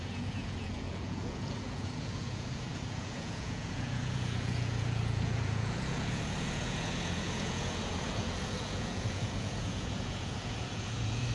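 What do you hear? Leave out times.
Motor traffic.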